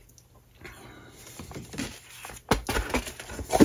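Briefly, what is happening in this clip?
Stiff black card packaging being handled and laid down on another box: card sliding and rustling.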